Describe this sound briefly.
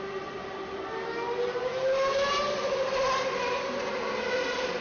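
A Formula One car's 2.4-litre V8 engine at high revs, its pitch rising as it accelerates down the straight.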